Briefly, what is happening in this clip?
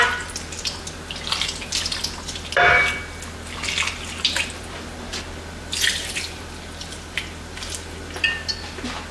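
Kitchen work at a pot: scattered light clinks and taps of a metal spoon and ingredients against the pot.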